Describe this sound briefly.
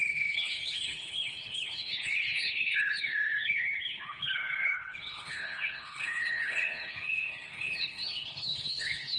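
Many small birds chirping at once, a dense overlapping chorus of short high chirps with no break.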